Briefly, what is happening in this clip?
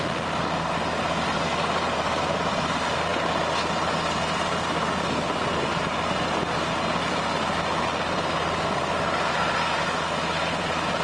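Super Puma helicopter running on the ground with its twin turbine engines and main rotor turning, a loud steady sound that holds unchanged without spooling up or down.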